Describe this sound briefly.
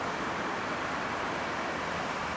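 Twin CFM56 turbofans of a US Navy P-8A Poseidon at takeoff power: a steady jet noise that grows louder as the aircraft rolls and lifts off.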